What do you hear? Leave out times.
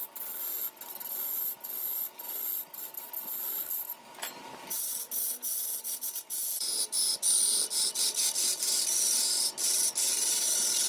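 A heavy turning tool scraping shavings off a large root-wood blank spinning on a big wood lathe: a harsh, steady hiss broken by many brief gaps.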